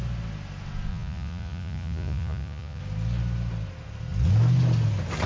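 Jeep Gladiator's engine working at low speed over rocks, its note swelling and dropping with repeated throttle pulses, then a louder rev near the end. A sharp knock comes just before the end.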